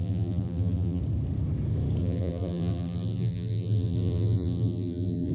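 A procession of motorcycles riding past, engines running in a steady loud rumble, with one bike's engine note rising and falling as it passes about halfway through.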